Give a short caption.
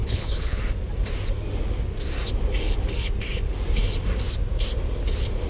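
600ml Molotow copper chrome spray paint can hissing as it sprays.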